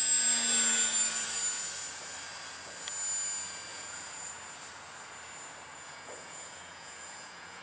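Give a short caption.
Radio-controlled scale model Boeing P-26A Peashooter flying overhead, its motor and propeller giving a steady high whine.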